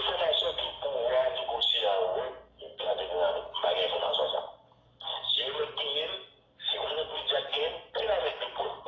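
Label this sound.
speech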